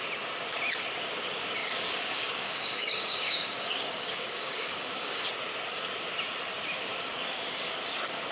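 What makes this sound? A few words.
ambience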